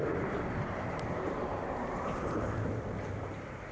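Steady low outdoor rumble with no speech, strongest in the low end, with a faint hum coming and going around the middle.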